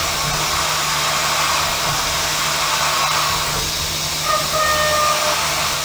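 CNC mill roughing a hardened 20CV steel knife-blade bevel with a small end mill under air blast: a steady hiss with a low spindle hum. From about halfway through, short high tones come and go as the cutter engages the hard steel.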